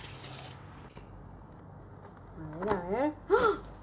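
Scissors slitting the packing tape on a cardboard box: a short scraping rustle in the first second. A woman's voice is heard briefly near the end.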